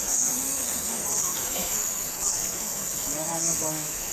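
Insects chirring in a steady high-pitched chorus that swells about once a second, with faint voices in the background.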